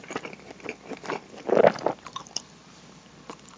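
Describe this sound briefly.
Chewing and wet mouth sounds of eating thick curry udon.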